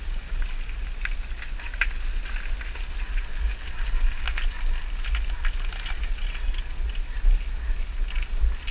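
Mountain bike being ridden over a rough path, heard from a helmet camera: a steady low rumble of wind on the microphone, with many small scattered clicks and rattles from the bike and tyres.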